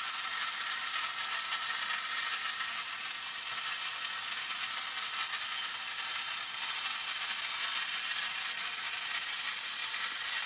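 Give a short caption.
Clockwork spring motor of a 1950s Japanese Sparky Robot tin wind-up toy running as the robot walks: a steady mechanical whirr of gears inside the tin body.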